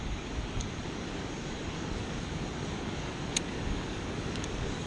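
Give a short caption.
Wind rushing over the camera microphone.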